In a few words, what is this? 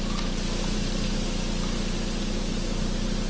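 cloth rustling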